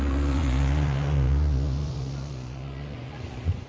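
A motor vehicle's engine running close by, a steady low hum that swells about one and a half seconds in and then eases off, with a short knock near the end.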